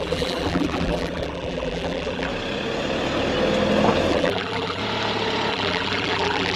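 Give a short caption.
Motorhome engine and road noise heard from inside the cab while driving, a steady running drone that changes abruptly a few times as short clips are cut together.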